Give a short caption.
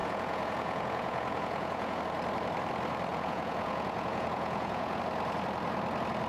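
Vintage farm tractor engines running steadily under load while pulling ploughs through stubble.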